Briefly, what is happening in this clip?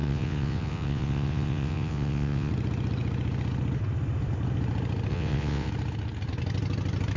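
Harley-Davidson Iron 883's air-cooled 883 cc V-twin running through a full Vance & Hines Shortshots exhaust while riding, its note rising and falling with the throttle.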